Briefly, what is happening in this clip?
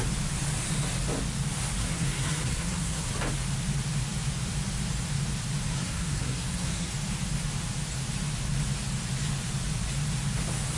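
A steady low background hum.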